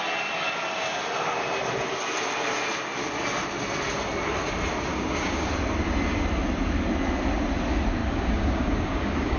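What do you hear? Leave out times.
Ilyushin Il-76TD-90VD's four PS-90A turbofans at takeoff power as the freighter rolls down the runway and lifts off: a steady high whine over a broad rumble.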